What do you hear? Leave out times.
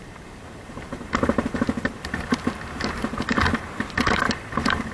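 Mountain bike clattering over a loose gravel trail: irregular bursts of rattling and clicking from the bike and the stones under its tyres.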